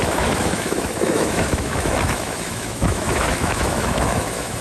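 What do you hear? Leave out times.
Mil Mi-17 military transport helicopter descending to land, its main rotor and turbines running steadily close by.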